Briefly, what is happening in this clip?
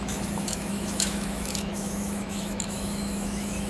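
Aerosol spray-paint cans hissing in short and longer bursts as paint goes onto a freight car's side, over a steady low hum at one constant pitch.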